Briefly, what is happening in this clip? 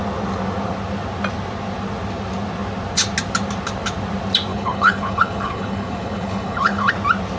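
Female cockatiel singing: phrases of short, gliding whistled chirps.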